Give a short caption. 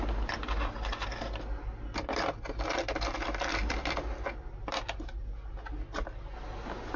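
Irregular sharp knocks and metallic clinks from hand work fastening a bent fitting into a caravan cabinet. They come in scattered groups with short pauses.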